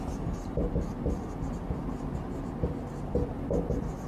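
Marker pen writing on a whiteboard: a few faint, short, scattered strokes.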